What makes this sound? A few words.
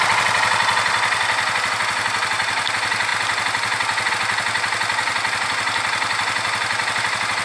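ATV engine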